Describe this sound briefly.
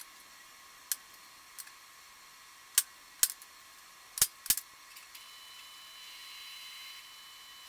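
Steel plates and a metal rule being set down and knocked on a steel workbench: a series of sharp metallic clanks.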